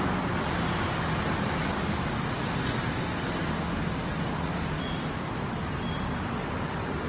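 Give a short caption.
Steady road traffic noise on a city street.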